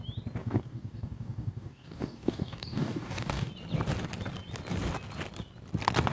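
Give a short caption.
Footsteps and rustling leaves as a person moves through vegetable-garden plants, with sharp clicks and crackles.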